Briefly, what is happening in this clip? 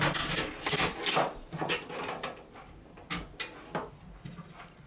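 Metal hard-drive cage and drive trays in a PC case being handled and fitted, giving an irregular run of clicks and clinks.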